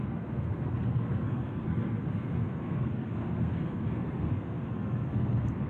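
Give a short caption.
Steady low rumble of tyre and wind noise heard inside a car driving at highway speed.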